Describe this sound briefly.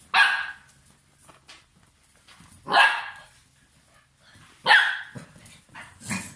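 Young puppies about seven weeks old barking during play: about six short, high, sharp barks spread out, with quieter scuffling noises between them.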